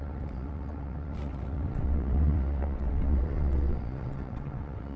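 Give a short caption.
Car engine running at a crawl, heard from inside the cabin, with a deep low rumble swelling up several times.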